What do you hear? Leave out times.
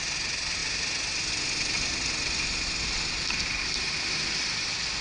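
Go-kart engine running under throttle, heard from the kart itself together with rushing wind and road noise.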